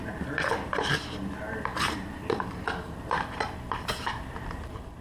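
A table knife scraping and tapping cream cheese out of a plastic tub: an irregular string of about a dozen sharp clicks and knocks.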